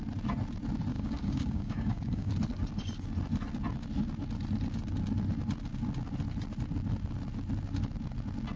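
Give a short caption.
4x4 driving slowly along a rough dirt track, heard from inside the cab: a steady low engine and road rumble with scattered knocks and rattles as it goes over the ruts.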